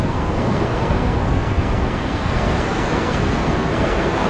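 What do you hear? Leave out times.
Ocean surf washing onto a sandy beach, with wind rumbling on the microphone.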